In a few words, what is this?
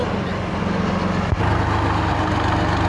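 tractor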